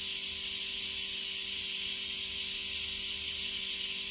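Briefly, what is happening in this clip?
Steady hiss with a faint, even hum underneath, from a flex-cable bonding machine running at idle, with no distinct strokes or clicks.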